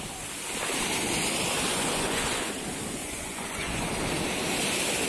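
Small sea waves breaking and washing up the sand at the shoreline, the surf swelling and falling back about every three seconds, with wind rumbling on the microphone.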